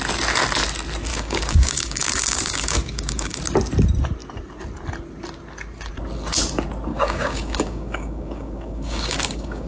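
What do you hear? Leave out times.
Crusty bread roll being torn apart by hand and a foil-wrapped butter portion opened, crinkling, with fork clicks on a ceramic plate and chewing.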